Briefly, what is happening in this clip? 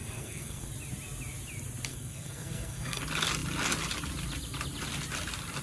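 Rural outdoor ambience: a steady high insect drone with a few bird chirps.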